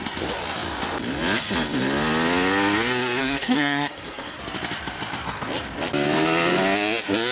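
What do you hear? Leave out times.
Motocross dirt bike engines revving, their pitch rising as they accelerate and falling away again, over and over.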